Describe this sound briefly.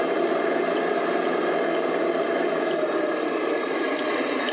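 Electric motor and gearing of a 1/14 scale RC IVECO 4x4 dump truck running with a steady whine.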